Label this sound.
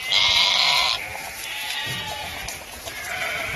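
sheep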